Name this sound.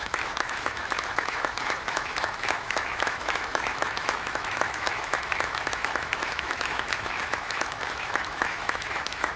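applause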